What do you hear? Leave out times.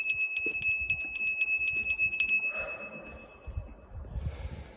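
Small hand bell shaken rapidly.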